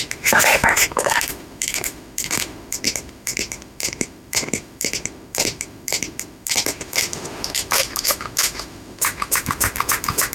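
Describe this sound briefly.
Plastic trigger spray bottle spritzing close to the microphone: many short, crisp sprays, some in quick runs, with a few brief pauses.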